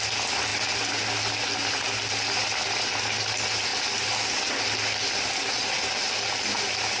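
Khaja pastries deep-frying in ghee in a kadhai on a low flame: a soft, steady bubbling sizzle.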